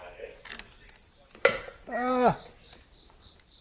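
Camera being handled, with a sharp click about one and a half seconds in, followed by a short wordless voice sound like a grunt.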